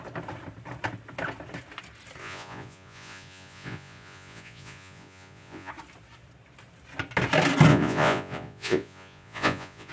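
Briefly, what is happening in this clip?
Dishes being washed by hand in a kitchen sink: plates and utensils clinking and knocking, with splashing water.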